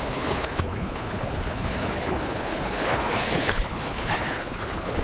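Ocean surf washing and breaking over low sea rocks, a steady rushing noise mixed with wind on the microphone.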